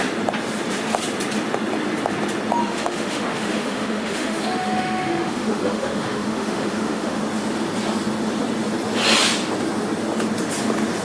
Vincennes, France - Picard
Inside the Picard Surgelés store on the avenue de Paris in Vincennes.